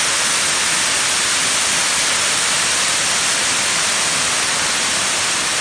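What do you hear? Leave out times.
Water pouring over a low concrete weir into a stream.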